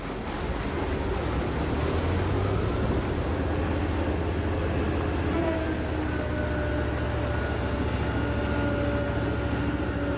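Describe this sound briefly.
Heavy diesel engine of an amphibious bridging vehicle running steadily under load as it drives through the water, a deep steady hum over the rush of churning water.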